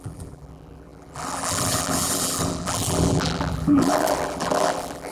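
Cordless drill driving a self-tapping screw into pre-drilled steel about a sixteenth of an inch thick. The drill runs steadily for about a second, then irregular clicks and knocks follow.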